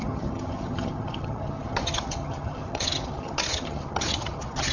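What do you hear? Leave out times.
Ratcheting screwdriver clicking as it backs a screw out of a Savage 110 rifle bolt.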